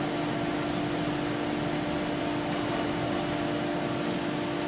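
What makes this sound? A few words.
machine hum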